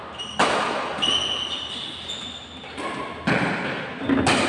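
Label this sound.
badminton racket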